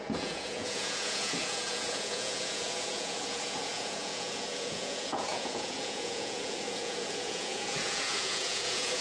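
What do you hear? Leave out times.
Lamb pieces sizzling steadily as they sear in a frying pan, with a few sharp clicks of tongs against the pan.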